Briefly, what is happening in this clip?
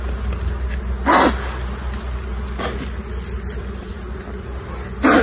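Bees buzzing around their open comb nest as it is pulled from tall grass, with a steady low hum that slowly fades.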